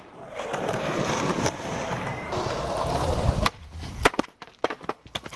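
Skateboard slamming down on concrete after a jump down a stair set, its wheels then rolling across the pavement for about three and a half seconds. It ends in a handful of sharp clacks as the board knocks and settles on the ground.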